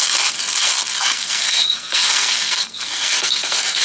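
Soft white wrapping paper rustling and crinkling in a run of short bursts with brief pauses, as hands pull off the tape and unfold it by hand.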